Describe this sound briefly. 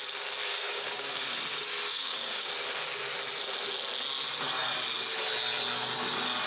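Angle grinder grinding the inside of a hand-forged steel cup, a steady loud grinding against the metal.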